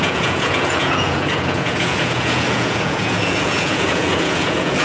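Loaded covered hopper cars of a freight train rolling slowly past, steel wheels running on the rail with a steady rumble. There is a sharp click of wheels over a rail joint at the start and another near the end.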